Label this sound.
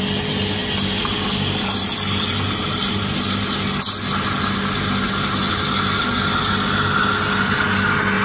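coffee grinder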